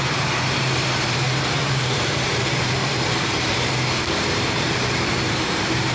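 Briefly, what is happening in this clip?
Wings Air ATR 72-500's twin turboprop engines running at taxi power.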